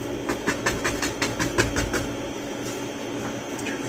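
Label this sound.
paint brush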